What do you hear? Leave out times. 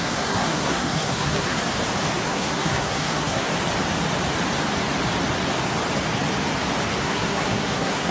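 Mountain stream rushing over boulders in white-water rapids, a steady, even rush of water.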